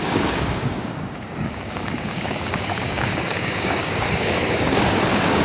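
Sea waves breaking and washing up on the shore: a steady rush of surf that swells a little toward the end.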